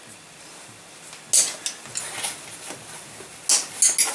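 Clicks and light rattles of a metal-framed buck saw and its strap fittings being handled as it is taken off a backpack: one sharp click about one and a half seconds in, then a quick cluster of clicks near the end.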